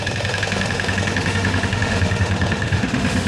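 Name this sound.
outboard motor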